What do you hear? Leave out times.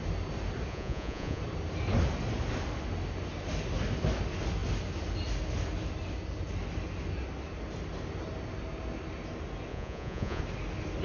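Inside an R188 subway car running on elevated track: a steady rumble of wheels and running gear.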